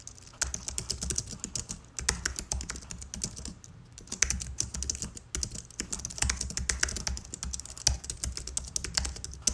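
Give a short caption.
Continuous typing on an Apple keyboard.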